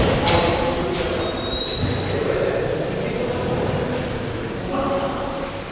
visite de la prison
enregistré lors du tournage fleur de sel darnaud selignac france tv